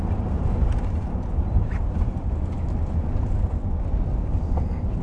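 Steady low rumble of a car driving, road and engine noise heard from inside the vehicle, mixed with a rush of wind.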